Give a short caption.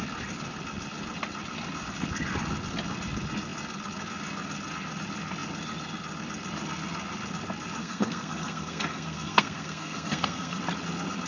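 Miniature railway shunter locomotive's engine running with a steady hum as it trundles slowly along the track. Scattered sharp clicks and knocks come from running over the track.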